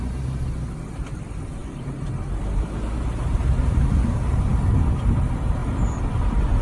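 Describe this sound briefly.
Low, steady rumble of road and wind noise from travelling along a road in a vehicle, picked up by a phone microphone.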